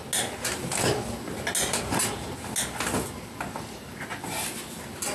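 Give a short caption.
Hands and a tyre lever working a mountain-bike tyre off its rim.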